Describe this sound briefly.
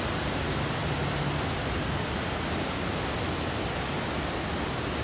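Steady, even noise hiss with no distinct events.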